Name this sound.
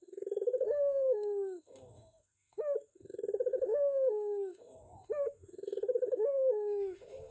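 dove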